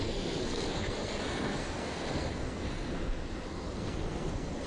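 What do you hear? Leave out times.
Ocean surf breaking and washing up the beach, with wind rumbling on the microphone.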